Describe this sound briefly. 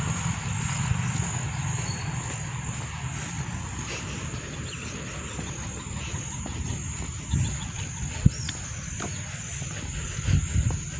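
Outdoor ambience: wind rumbling on the microphone of a handheld phone, with faint insect sound and a few short, high bird chirps.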